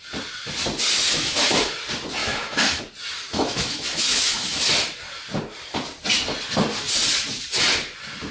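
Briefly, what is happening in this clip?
A boxer's sharp hissing exhalations, one with each hook thrown while shadowboxing: about a dozen short breaths, some single and some in quick pairs.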